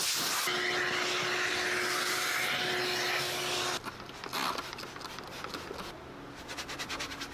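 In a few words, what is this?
shop vacuum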